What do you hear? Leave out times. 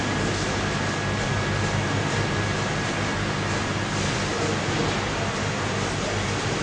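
Steady industrial din in a chemical plant's tank hall: an even, hiss-like machinery and ventilation noise over a low hum.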